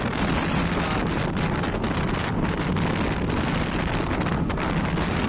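Wind rushing over the microphone of a motorcycle moving at road speed, over the steady drone of the engine and tyres.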